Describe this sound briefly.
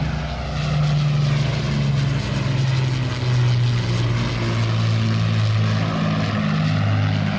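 Propeller aircraft flying past with a steady engine drone, its tone swirling and shifting as it passes overhead.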